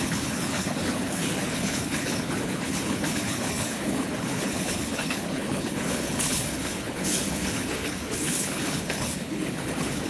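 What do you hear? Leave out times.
Freight train cars rolling past close by, a mix of bulkhead flatcars, tank cars and covered hoppers. Steel wheels on rail make a steady rumble, with repeated clacks as the wheel sets cross the track.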